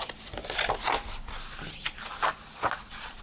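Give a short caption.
A folded glossy paper CD insert being unfolded by hand: irregular rustling and crisp crackles of paper, with small taps against the table.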